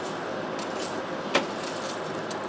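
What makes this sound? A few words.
hammer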